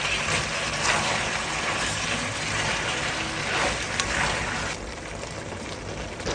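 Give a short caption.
Dark soy sauce sizzling and bubbling in a stainless steel wok of beef and vegetables.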